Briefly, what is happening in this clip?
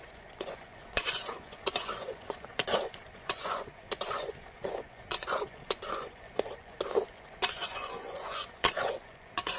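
A metal spatula stirring colocasia (arbi) leaves in a metal kadai.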